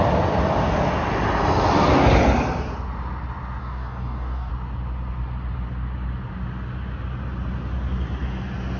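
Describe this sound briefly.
Articulated lorries and cars passing close by on a road.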